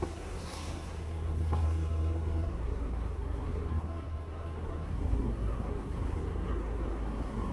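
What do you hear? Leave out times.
City street ambience with road traffic.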